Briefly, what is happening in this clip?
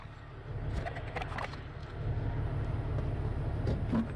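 A heavy truck tire and wheel being handled on a spoke-wheel hub, with a few knocks and scrapes, over a steady low rumble.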